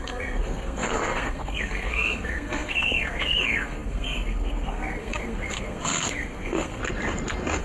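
Wet squelching and smacking of fingers working watery rice and dal in a steel plate, with chewing and lip smacks; the two loudest wet smacks come about half a second in and about five and a half seconds in. Small birds chirp repeatedly in the background.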